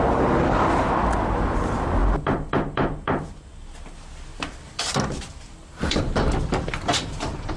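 A car door slams shut. About two and a half seconds later come a quick run of four or five sharp knocks, then scattered clicks and rattles as a key and latch work an old door's rim lock.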